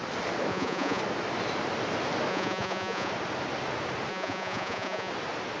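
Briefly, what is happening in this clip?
Surf washing up on the beach.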